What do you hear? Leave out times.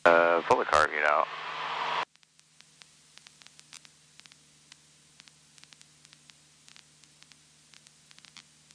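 Cockpit headset intercom audio: three short bursts of radio-like speech, each cutting in and out abruptly, over a steady low hum and faint static hiss.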